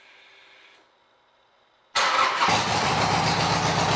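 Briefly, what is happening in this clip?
A 2007 Harley-Davidson Sportster 1200 Low's air-cooled V-twin, fitted with Screaming Eagle pipes.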